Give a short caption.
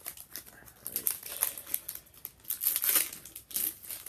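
Plastic foil wrapper of a Pokémon trading card booster pack being torn open and crinkled by hand, in a run of sharp crackles.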